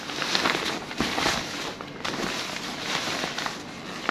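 Raincoat trousers of thin waterproof fabric rustling as they are handled, folded and lifted, in several swells, with a couple of small clicks near the end.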